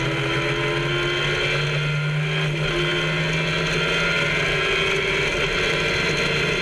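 In-car sound of the MK Indy's Kawasaki ZX-10R inline-four motorcycle engine pulling hard under acceleration, its pitch rising steadily, with one quick upshift about two and a half seconds in.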